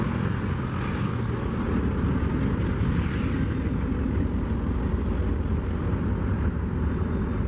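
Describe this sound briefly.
Steady rumble of a slow work train rolling along the track: a string of flat rail-carrying wagons, with a track-laying machine hauled at the rear.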